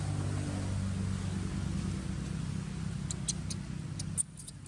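Steady low hum of a running motor, like an idling engine, that drops away suddenly about four seconds in, with a few short, sharp high clicks over the last two seconds.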